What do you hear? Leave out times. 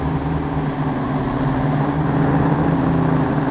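Quadcopter's electric motors and propellers buzzing right next to its onboard camera, the pitch drifting up and down with the throttle.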